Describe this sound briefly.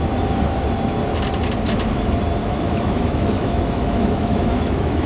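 Steady engine and road noise inside a moving tour coach at cruising speed.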